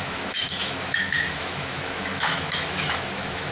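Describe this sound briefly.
Steel parts of a tube bender clinking and rattling irregularly as its die, pins and tube are handled and set, over a steady low hum.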